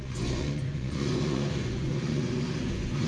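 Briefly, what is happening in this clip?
1969 Ford Mustang's 428 Cobra Jet big-block V8 running with a steady, low exhaust note as the car pulls out and rolls slowly, with a few short blips of the throttle.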